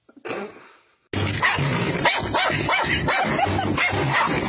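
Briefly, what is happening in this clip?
A dog barking and yipping rapidly and excitedly inside a moving car, over a loud steady rushing noise.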